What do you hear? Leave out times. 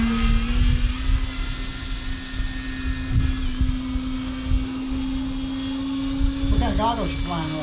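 Electric motor and propeller of a small RC biplane droning steadily in flight, its pitch shifting a little with the throttle.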